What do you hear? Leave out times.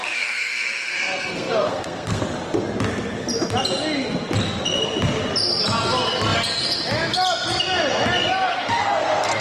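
Basketball game in a gym: players' and spectators' voices echoing in the hall, with a ball bouncing on the hardwood court.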